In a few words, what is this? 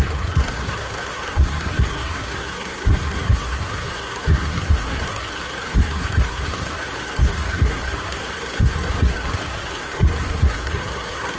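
thumps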